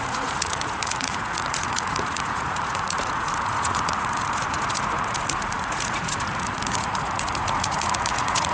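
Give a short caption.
Wood fire crackling: irregular sharp pops and snaps over a steady hiss.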